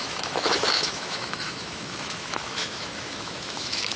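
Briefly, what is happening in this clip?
Dry fallen leaves and grass crackling and rustling under a cat rolling on its back, in two short flurries.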